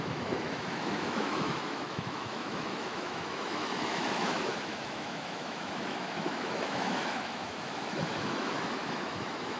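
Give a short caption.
Small sea waves breaking and washing up a sandy beach.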